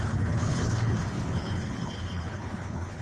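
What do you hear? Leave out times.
Steady low engine and road rumble heard from inside the cab of a vehicle driving through town traffic.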